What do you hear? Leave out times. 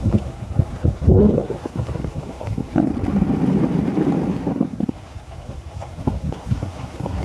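Wind buffeting the microphone of a camera carried by a moving skier, swelling and fading in uneven gusts, with skis hissing and scraping over snow underneath.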